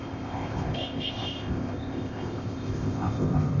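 Street traffic noise with vehicle engines running nearby, and a brief high steady tone about a second in.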